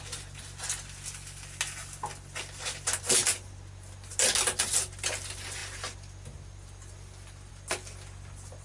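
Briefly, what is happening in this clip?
Tape and insulation sheeting being peeled and torn off a water pipe by hand, in irregular bursts of ripping and crackling with small clicks and knocks, over a steady low hum.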